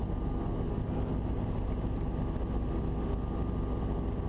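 Robinson R44 helicopter heard from inside the cockpit: a steady drone of the rotor and drivetrain with wind noise, and a faint steady high whine over it.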